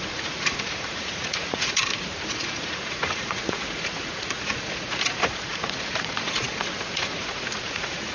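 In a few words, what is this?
clicks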